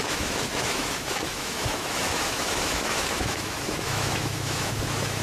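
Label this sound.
bedding rustle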